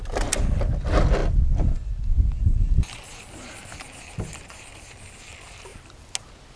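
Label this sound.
wind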